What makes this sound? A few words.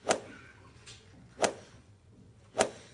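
slap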